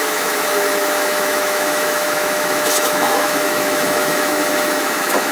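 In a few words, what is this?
room hum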